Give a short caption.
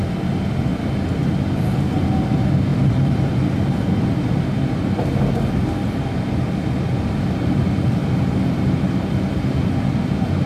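Steady drone of engine and road noise heard inside a Daihatsu Ayla's cabin as it drives along.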